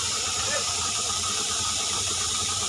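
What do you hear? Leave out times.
Tractor-driven air compressor running steadily: a constant engine drone under an even hiss of air.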